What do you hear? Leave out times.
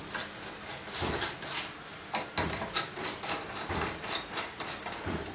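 Irregular small clicks and knocks of a laptop heat sink being seated on a motherboard and screwed down with a screwdriver.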